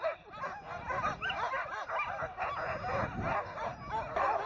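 Many harnessed sled dogs barking, yipping and whining together in a dense, unbroken din of overlapping calls: the excited clamour of a team eager to run.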